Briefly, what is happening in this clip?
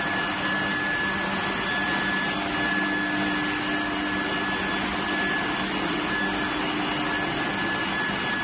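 Steel billet induction heating furnace line running: a loud, steady industrial noise with a constant high-pitched whine and a lower hum running through it.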